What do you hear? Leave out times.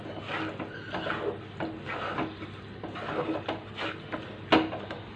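Black slotted spatula scraping and stirring thick masala paste with yogurt around a nonstick kadhai, in repeated strokes.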